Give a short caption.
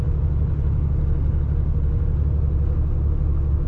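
Steady low drone of a semi truck's diesel engine and tyre noise, heard from inside the cab while driving on the highway.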